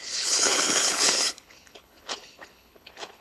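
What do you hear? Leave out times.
Crunching bites and chewing of chonggak (ponytail radish) kimchi close to the microphone.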